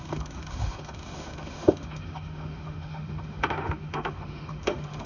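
Big-game fishing reel being cranked under heavy load from a hooked stingray, its gears clicking, with sharp knocks about one and a half seconds in and a cluster of them around four to five seconds. A steady low hum runs underneath.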